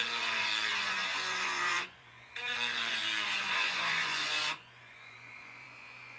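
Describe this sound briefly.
Craftsman rotary tool with a carbide pine-tree burr grinding cast iron. It runs in three short bursts whose whine falls in pitch.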